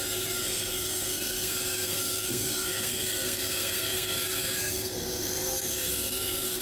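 Angle grinder with a cut-off disc running steadily as it cuts through the steel end of a TVS Apache RR 310 muffler, a continuous high grinding hiss over the motor's steady hum. The sound of the cut shifts about four and a half seconds in.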